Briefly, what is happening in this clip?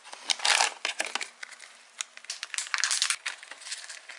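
A capsule coffee machine and a china cup and saucer being handled, with irregular clicks, taps and clinks of plastic and porcelain.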